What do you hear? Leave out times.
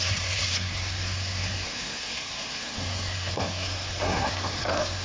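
Chopped pork sisig sizzling and crackling in melted margarine on a hot metal sizzling plate.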